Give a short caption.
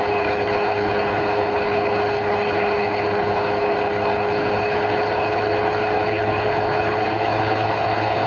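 Steady whine of the X-UAV Talon's electric motor and pusher propeller held at an even cruise throttle, picked up by the onboard camera, with a rushing noise under it.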